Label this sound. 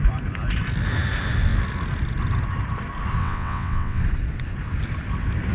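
fishing reel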